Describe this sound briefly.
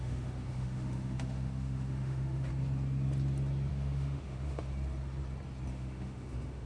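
A motor vehicle's engine running with a steady hum. It eases off.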